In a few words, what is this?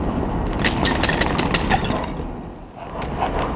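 dog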